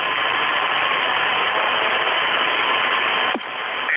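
Steady hiss of an open radio voice channel with no one speaking. Near the end it breaks off with a click and a quick falling tone.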